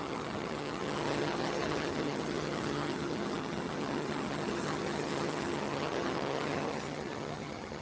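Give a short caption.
Ocean surf breaking and washing over low rocks at the shoreline.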